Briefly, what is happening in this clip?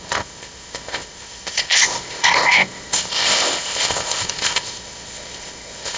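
Layers of a stab-vest armour panel being pulled apart by hand: fabric rustling and tearing as the fine chainmail layer is peeled back off the quilted layer beneath, with scattered clicks.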